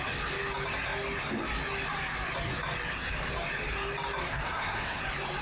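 A metal utensil clicking and scraping against a wire-mesh roaster on a gas stove as green chillies and garlic are turned over the flame: a few light clicks, the loudest about four seconds in, over a faint steady hiss.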